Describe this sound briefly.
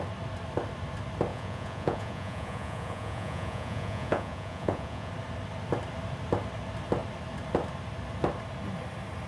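Kitchen knife slicing through a block of tempeh and knocking on the cutting board.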